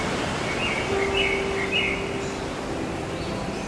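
Outdoor ambience of steady background noise, with a short run of bird chirps about one to two seconds in.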